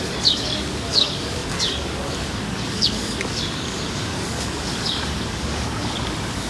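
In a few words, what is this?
bird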